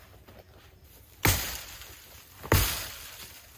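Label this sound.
axe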